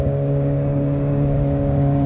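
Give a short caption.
Motorcycle engine running under way at steady revs.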